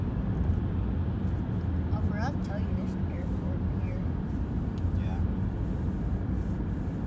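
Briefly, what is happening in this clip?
Car cabin noise while driving.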